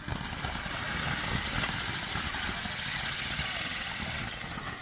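Winda Ballerina's Ball firework fountain burning, a continuous rushing hiss of the spark spray.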